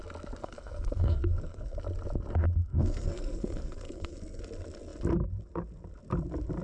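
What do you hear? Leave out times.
Underwater sound picked up by a diver's camera: water moving and gurgling over a low rumble, with frequent small irregular clicks and knocks.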